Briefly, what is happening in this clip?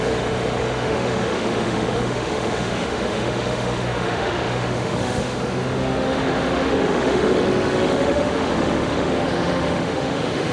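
A military 5-ton 6x6 dump truck's diesel engine running as the loaded truck drives, its pitch stepping up and down now and then with the throttle.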